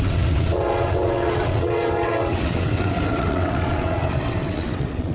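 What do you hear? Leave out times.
Diesel freight train approaching with a steady low rumble.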